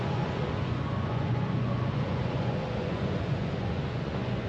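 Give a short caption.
Steady outdoor city background noise: a constant dull hum of road traffic, with faint scattered higher sounds over it.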